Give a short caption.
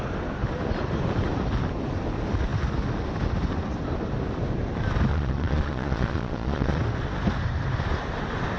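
Wind rushing over the ride's onboard camera microphone as the Slingshot capsule swings through the air, a steady buffeting noise.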